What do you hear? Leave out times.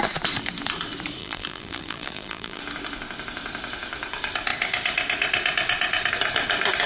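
White stork clattering its bill.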